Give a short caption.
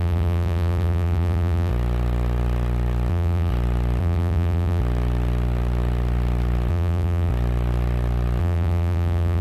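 Steady electrical hum with many evenly spaced overtones, over a hiss.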